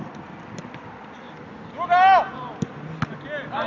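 Players shouting on a football pitch: one loud, high-pitched shout about two seconds in, and more shouting near the end. A few short sharp knocks are heard in between.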